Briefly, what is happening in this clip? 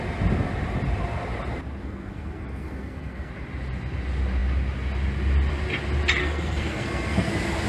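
A Class 455 electric train running away and fading.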